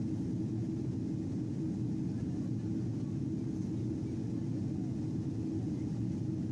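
Steady low cabin noise of a jet airliner in flight, the engines and rushing air heard from inside the fuselage at a window seat.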